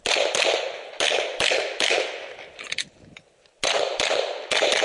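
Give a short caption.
Semi-automatic pistol fired in rapid pairs of shots, about two dozen in all.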